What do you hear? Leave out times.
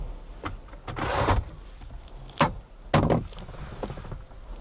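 Jaguar car's interior fittings being handled: a run of sharp plastic clicks and knocks from controls and storage lids being worked.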